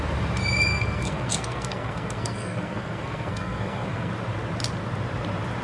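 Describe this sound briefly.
Scattered small clicks and taps, typical of tools and parts being handled during a smartphone teardown, over a steady low hum.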